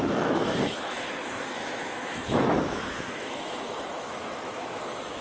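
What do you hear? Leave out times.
Steady aircraft engine noise across an airport apron.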